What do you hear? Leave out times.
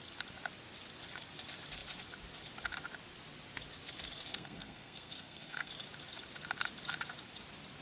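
Winter white dwarf hamster nibbling spray millet.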